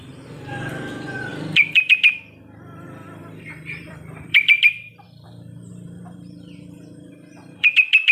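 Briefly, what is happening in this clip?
Yellow-vented bulbul (trucukan) calling.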